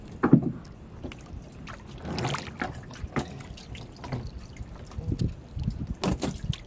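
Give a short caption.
Water splashing and dripping at the side of a small wooden boat as a handline is pulled in hand over hand and small sardines are drawn out of the water, with irregular splashes and knocks.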